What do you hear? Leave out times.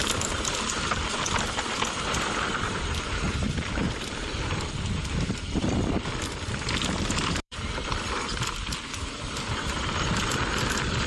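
Mountain bike descending a rough trail: steady wind rush on the microphone mixed with the continuous clatter and knocking of the bike over rocks and roots.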